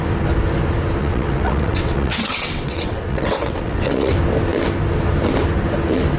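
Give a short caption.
Close-miked eating sounds: chewing with small wet mouth clicks and smacks while rice and side dishes are eaten by hand, over a steady low hum.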